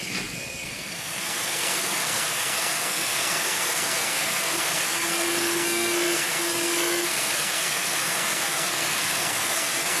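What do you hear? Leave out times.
LMS Coronation-class Pacific steam locomotive 6233 Duchess of Sutherland hissing steam.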